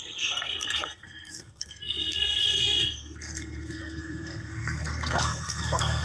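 Shallow muddy water trickling and splashing, with bare feet wading through it. Drips and splashes are busier in the second half.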